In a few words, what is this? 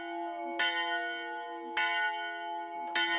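bell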